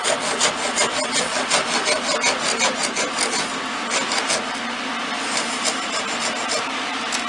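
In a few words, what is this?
rasp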